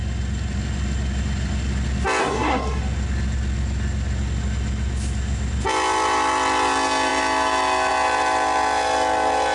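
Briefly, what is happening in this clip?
Locomotive air horn sounding the grade-crossing signal, long, long, short, long, with the last blast held longest, over the steady low rumble of a train on the rails.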